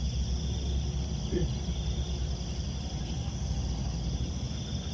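Night insects, crickets, chirring steadily in grass as a high continuous trill, over a low pulsing hum.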